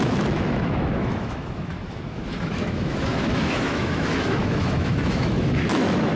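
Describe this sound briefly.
Explosives demolition of a power-plant structure heard close up.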